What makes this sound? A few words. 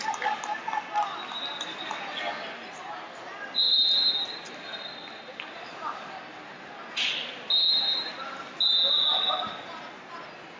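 whistle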